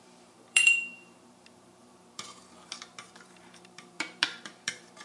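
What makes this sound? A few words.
spoon on glass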